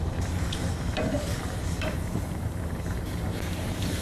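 Simmered bratwursts sizzling faintly as they are laid on a hot grill grate, with a few sharp clicks of metal tongs against the grate.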